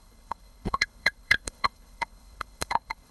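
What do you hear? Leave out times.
Playback of single components split out of a two-instrument recording by non-negative matrix factorisation (NMF).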